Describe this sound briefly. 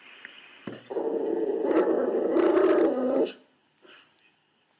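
A dog growling and barking.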